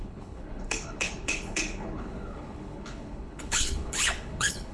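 Labrador puppies squeaking and yelping in short, high-pitched cries that fall in pitch. Four come in quick succession about a second in, and a second flurry comes near the end.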